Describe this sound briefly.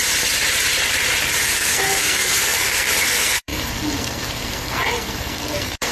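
Sliced onions frying in oil in a steel pot: a steady sizzle.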